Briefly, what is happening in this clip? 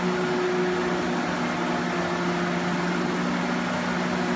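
Factory Cat XR40C ride-on scrubber dryer running while it scrubs a floor: a steady motor hum with several pitched tones over a hiss, growing louder as the machine drives closer.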